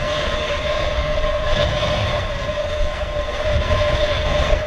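Wind buffeting an action camera's microphone: a rough low rumble and hiss, with a steady high whine running through it.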